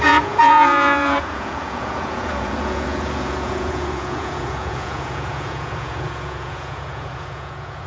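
Truck air horn sounding twice, a short toot then a longer blast, followed by the multi-trailer truck's engine and tyres running past on the highway and slowly fading.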